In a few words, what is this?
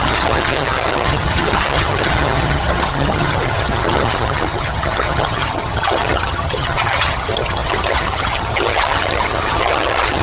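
aquarium water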